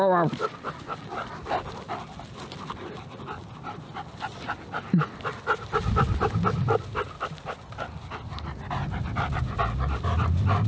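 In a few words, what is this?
dog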